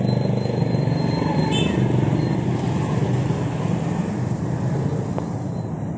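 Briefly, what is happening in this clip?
Steady street traffic noise, a continuous low rumble of passing vehicles.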